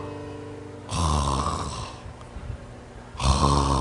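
A man imitating snoring through a headset microphone: two snores, the first about a second in and the second near the end, with a pause between them.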